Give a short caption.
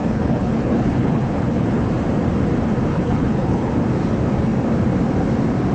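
SEPTA Market-Frankford Line M-4 subway-elevated train running at speed, heard from inside the car: a steady loud rumble of wheels on rail.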